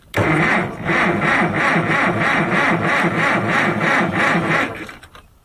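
Farmall 400's four-cylinder gas engine being cranked by its starter for about four and a half seconds, boosted by a jump pack. It turns over slowly and labours at about three or four compression pulses a second. It never catches, and the starter stops near the end. The slow turning points to a weak battery or an engine that is turning hard.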